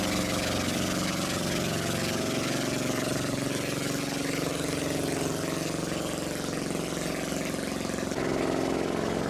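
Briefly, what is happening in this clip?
Small boat engine running steadily over splashing water from the hull.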